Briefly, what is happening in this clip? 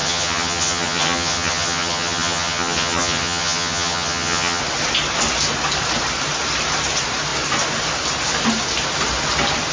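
Heavy rain falling steadily: a dense, even hiss of drops with many sharp individual drop hits.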